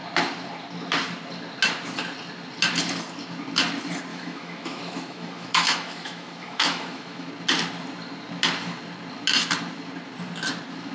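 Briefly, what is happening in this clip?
Steel ice-cream spatulas striking a metal cold plate while rolled ice cream is chopped and worked.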